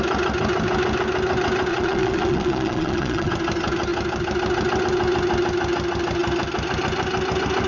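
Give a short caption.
Petter PAZ1 single-cylinder diesel engine, 1.5 hp and governed at 1500 rpm, running steadily with a rapid, even beat while it drives the front-loader hydraulics raising the bucket.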